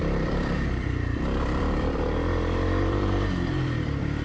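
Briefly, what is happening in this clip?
2020 Kawasaki KLX300R dirt bike's single-cylinder four-stroke engine running while ridden, its revs rising and falling over and over.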